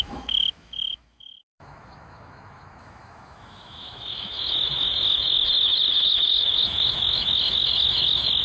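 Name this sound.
cricket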